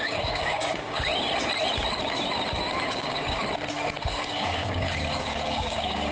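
Traxxas Stampede 4x4 VXL RC truck heard from a camera mounted on it as it drives over rough grass. Its brushless motor whines up in pitch again and again as it accelerates, over a steady noise of tyres on the ground and knocks from the truck bouncing.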